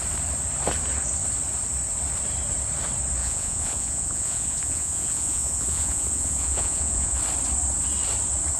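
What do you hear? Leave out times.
Insect chorus: a steady high-pitched buzz.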